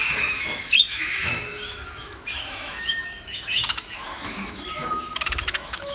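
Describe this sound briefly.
Several budgerigars chattering and warbling on and off in bursts of scratchy chirps, with a few sharp clicks mixed in.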